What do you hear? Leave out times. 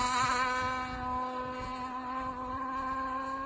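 Zenoah 29.5 cc two-stroke gas engine of an RC rigger boat running flat out on the water.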